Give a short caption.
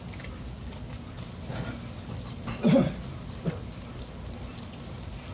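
Freshwater eel fillets sizzling on a wire grill over hot charcoal.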